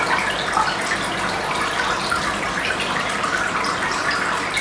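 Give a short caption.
Aquarium filter water trickling and splashing at the tank's surface, a steady stream of small drips and bubbles.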